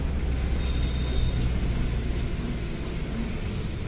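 Wind buffeting the phone's microphone: a steady low rumble under an even hiss, with a few faint high chirps.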